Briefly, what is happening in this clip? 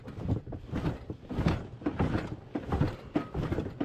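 Irregular scraping and knocking of a small boat's hull as two people shove it along, trying to work it free of the bank into the water.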